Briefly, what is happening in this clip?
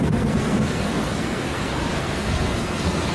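Rain falling steadily with low rolls of thunder.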